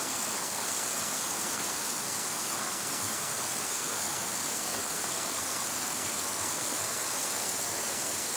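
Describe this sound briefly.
Heavy rain and floodwater rushing down a street, a loud, steady hiss.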